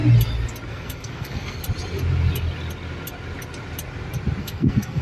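Low vehicle rumble heard from inside a stopped car, with faint ticking, a sharp click at the start and a few knocks about four and a half seconds in.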